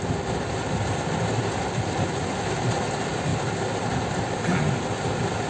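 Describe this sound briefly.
Heavy rain drumming on a car's roof and windshield, heard from inside the cabin, with the car's engine and tyres on the wet road underneath; a steady, even noise.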